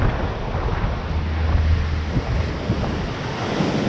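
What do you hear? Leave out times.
Wind buffeting the microphone over the rush and splash of seawater along the hull of a sailing yacht under way in open-ocean swell, the bow wave breaking in spray. The low wind rumble swells and fades in gusts.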